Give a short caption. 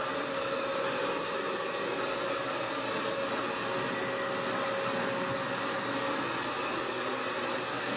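Hoover FloorMate Edge wet hard-floor cleaner running steadily, its suction motor giving a constant whine and hum as it washes and picks up solution from a tile floor.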